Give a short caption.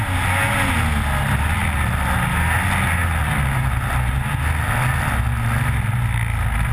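Lynx Rave RE 600 snowmobile's two-stroke engine running at speed along a trail, loud and continuous, its pitch rising and falling as the sled rides.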